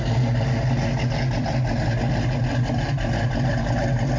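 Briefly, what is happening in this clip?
Plymouth Road Runner's engine idling steadily, heard through its exhaust from behind the car.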